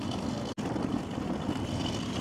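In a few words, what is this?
motorcycle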